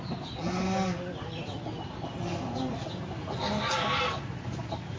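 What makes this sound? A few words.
chicken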